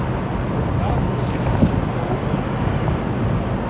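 Steady low rumble of outdoor background noise, like wind on the microphone, with faint indistinct voices and a single short knock about one and a half seconds in.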